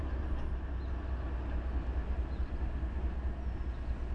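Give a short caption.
A freight train running along the track.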